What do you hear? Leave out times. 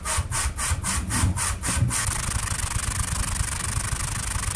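Homemade automated PCB-making machine's motor-driven exposure carriage running during photoresist exposure, heard sped up.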